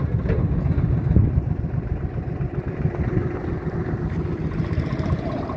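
Diesel tractor engine running steadily at low revs.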